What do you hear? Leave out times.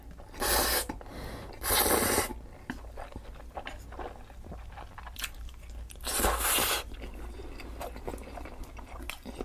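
Close-miked slurping of sauce-coated noodles: about eight loud, drawn-out slurps spread through, with wet chewing and mouth sounds between them.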